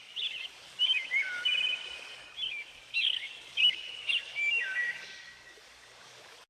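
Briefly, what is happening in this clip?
A songbird singing runs of quick whistled notes with sharp upward and downward slides, in three long phrases with pauses between, over a steady background hiss.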